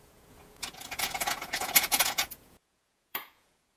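A quick run of light metallic clicks and rattles as a small aluminum AN hose end is handled against a valve cover fitting. The clicks cut off suddenly, followed by one short click.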